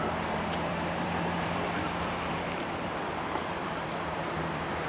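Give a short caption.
Steady hum of city road traffic.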